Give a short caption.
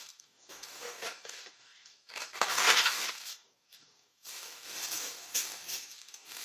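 Metal wire grill grates of a Barbecook smoker clinking and clanking as they are handled, with plastic wrapping rustling around them. Three sharper knocks stand out.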